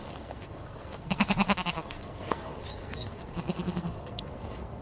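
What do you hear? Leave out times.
Goat bleating over and over.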